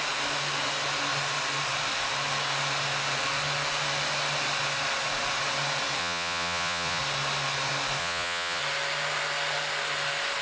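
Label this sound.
metal lathe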